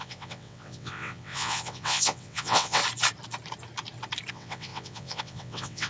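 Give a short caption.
Close-miked eating of spicy mala tang: chewing and slurping the broth and noodles, with spoon and chopsticks clicking against a small bowl.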